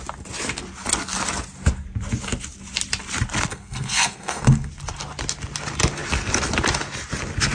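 Paper banknotes rustling and crinkling as they are handled and shuffled, with scattered light clicks and taps.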